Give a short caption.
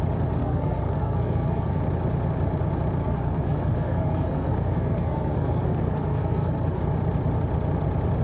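Detroit Diesel Series 60 diesel engine of an MCI D4000 coach, heard from the back seats inside the bus, running steadily with no change in pitch.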